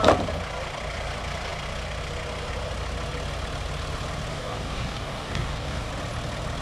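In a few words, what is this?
van engine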